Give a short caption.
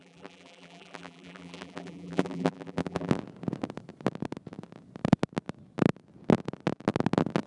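Irregular sharp slaps and thuds of a savate (French boxing) bout: the boxers' shoes stamping and scuffing on the floor, mixed with punches and kicks landing, coming in busy flurries with short lulls.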